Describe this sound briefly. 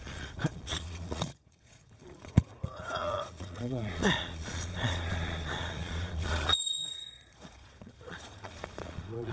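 Handheld camera jostling and scraping as people hurry along a cave passage on foot, with indistinct, unintelligible voices throughout.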